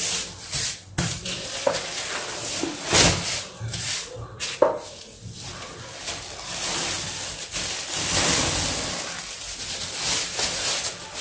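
Thin plastic film rustling and crinkling in uneven bursts as it is smoothed over and then peeled off a rolled-out sheet of shortbread dough.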